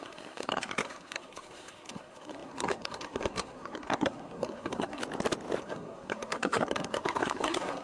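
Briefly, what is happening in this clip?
Hands-on work on a car interior: a socket ratchet clicking on a seat-belt anchor bolt, with metal clinks and rattles of tools and parts and the scraping of carpet and plastic trim being pulled out.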